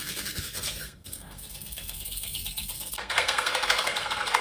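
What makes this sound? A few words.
hand rubbing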